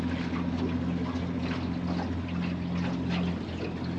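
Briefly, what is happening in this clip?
A 25-horsepower outboard motor running at a steady speed, pushing an aluminum fishing boat, with water splashing against the hull.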